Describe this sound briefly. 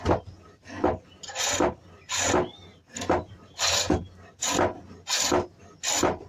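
A pole lathe turning a cherrywood bowl against a hand-held steel turning tool as the inside is hollowed out.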